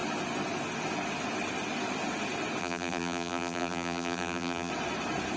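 Zanussi front-loading washing machine running with a steady hum and hiss.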